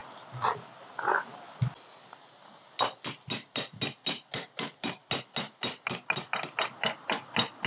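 A hammer striking rapidly and evenly, about four sharp blows a second, starting about two and a half seconds in.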